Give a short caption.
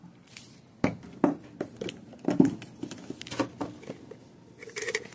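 Kitchen handling noises: a few scattered clicks and knocks of containers and utensils being moved about.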